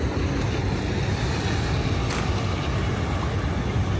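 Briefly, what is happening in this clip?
Steady low rumble of outdoor background noise.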